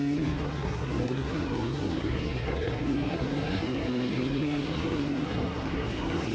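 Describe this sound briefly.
Suzuki RM250 two-stroke single-cylinder dirt bike engine revving up and down under hard riding, its pitch rising and falling again and again as the throttle is worked. Wind rushes over the helmet microphone underneath.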